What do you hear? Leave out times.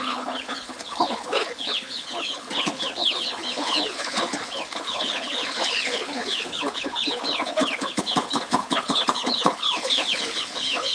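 A flock of free-range local indigenous chickens calling: a dense, overlapping stream of short, high, falling chirps, with softer clucks mixed in.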